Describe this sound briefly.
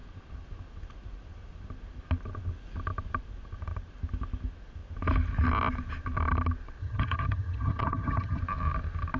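Irregular knocks and rubbing from a camera being handled and repositioned close to a wet street surface, in several clusters, over a steady faint hum.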